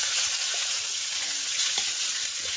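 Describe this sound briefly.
Food sizzling as it fries in a pan, with the steady hiss of hot oil and scattered clicks and knocks of a utensil stirring against the pan.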